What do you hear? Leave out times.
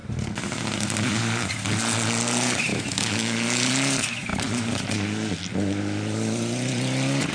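Turbocharged four-cylinder rally cars, Mitsubishi Lancer Evolutions among them, driven flat out along a dirt stage. The engines rev up through the gears again and again, with the pitch dropping back at each shift and the sound easing between cars.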